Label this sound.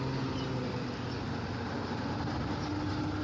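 vehicle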